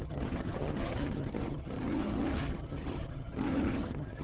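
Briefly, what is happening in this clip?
Dirt bike engine revving up and down again and again as the throttle is worked over a rough trail, loud, with heavy rumbling wind noise and frequent knocks on the helmet-mounted microphone.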